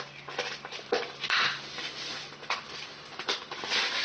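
Plastic blister packaging being handled and opened, giving a few sharp clicks and crackles, the loudest about one and a half seconds in, over a faint steady low hum.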